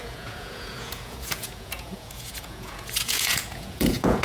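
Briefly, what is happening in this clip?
Trading cards being handled on a tabletop.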